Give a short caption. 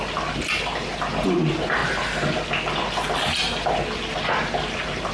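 Wet finger-licking and lip-smacking as soup is tasted off the fingers.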